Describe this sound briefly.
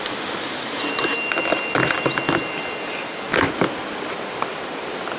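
Handling noise on a handheld camera: a scatter of small clicks and knocks.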